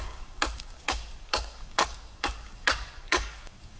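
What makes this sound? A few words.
hatchet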